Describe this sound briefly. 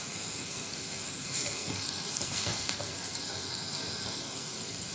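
Ground pork sizzling as it fries in a stainless steel pot, stirred with a wooden spoon that scrapes and now and then knocks against the pot.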